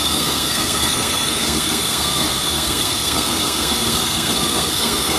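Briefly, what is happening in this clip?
Large vertical sawmill band saw running and cutting lengthwise through a crooked mahogany log: a steady, loud machine noise with a high ringing tone. The sound shifts a few times as the log is fed.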